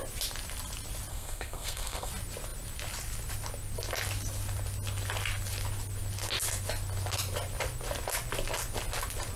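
Slime with shaving cream worked into it being kneaded and stretched by hand, making irregular crackly pops and clicks.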